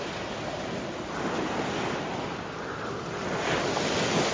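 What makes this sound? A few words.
sea waves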